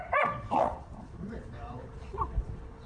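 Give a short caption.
A puppy barking.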